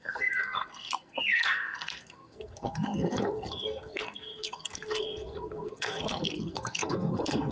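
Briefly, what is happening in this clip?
Close eating sounds of people chewing mutton curry and fried rice eaten by hand from steel plates, with many small clicks.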